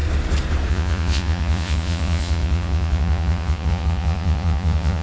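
1970 Porsche 914's air-cooled flat-four idling through a custom stainless steel header and exhaust, a steady deep pulse. The engine is cammed, so the idle is a little lumpy.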